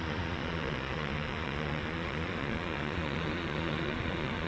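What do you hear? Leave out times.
PKP Cargo ET22 electric locomotive hauling a freight train close past: steady, even noise of the locomotive and wheels running on the rails, with no horn.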